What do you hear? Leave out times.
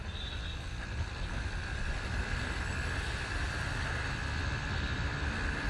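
Underbone motorcycle riding at road speed: steady rush of wind on the camera microphone with the engine running underneath.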